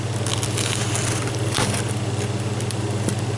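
Comic book paper crinkling faintly as the book is held, with a cluster of small crackles and then one sharp click about halfway through, over a steady low hum.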